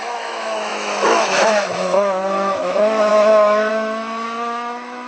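Rally car engine working hard through a tight bend: the revs jump up and down about a second in as the car slides through, then climb steadily as it accelerates away, dropping off just before the end.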